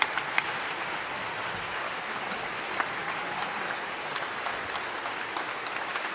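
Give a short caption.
Audience applauding.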